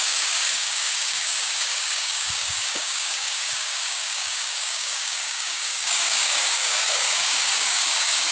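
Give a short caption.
A small waterfall spilling over rocks into a stream: a steady rushing hiss of water.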